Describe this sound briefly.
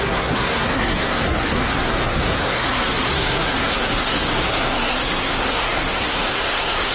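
Steady rush of water from a car driving along a flooded road in the rain: tyres churning through floodwater, with rain falling.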